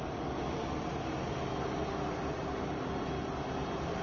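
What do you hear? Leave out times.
Norfolk Southern manifest freight train's three diesel locomotives, an EMD SD60E leading a GE C44-9W and a GE ET44AC, approaching and passing. Their low engine drone grows steadily louder as they come by.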